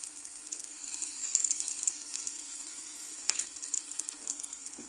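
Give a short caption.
Banana fritters in batter frying in hot oil.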